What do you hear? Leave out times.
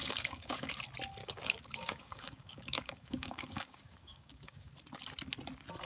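A basin of live fish, climbing perch among them, flapping and flipping against each other in shallow water: a dense patter of small wet slaps and splashes.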